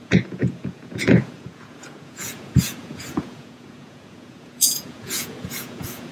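Small hand tools and plastic model-kit parts set down and handled on a cutting mat, with a few sharp taps, the loudest just over a second in, then a run of short scraping strokes, about two a second, over the last few seconds.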